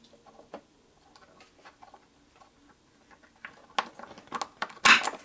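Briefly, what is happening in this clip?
Picking a clear acrylic practice padlock with a Swiss Army knife's plastic toothpick and a metal tension wrench: quick, irregular clicks and scrapes from the pick and pins in the keyway.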